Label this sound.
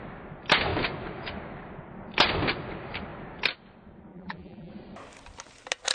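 rifle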